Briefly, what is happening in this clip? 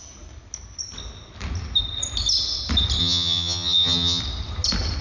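Basketball game on a hardwood gym floor: the ball thudding as it is dribbled and passed, with players' sneakers squeaking in short high chirps and their footsteps.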